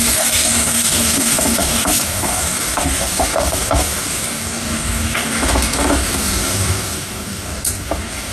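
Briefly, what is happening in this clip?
Curry masala sizzling in a non-stick kadai while a spatula stirs and scrapes through it.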